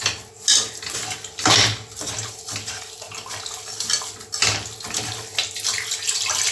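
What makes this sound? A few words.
food mixing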